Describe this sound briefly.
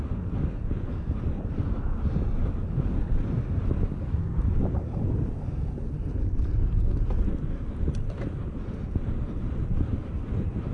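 Wind buffeting the microphone of a bicycle-mounted camera at road-riding speed: a steady low rumble of noise that swells and dips irregularly.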